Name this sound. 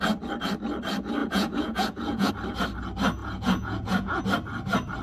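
wood rasp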